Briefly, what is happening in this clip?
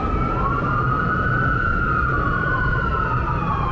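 Emergency vehicle siren wailing.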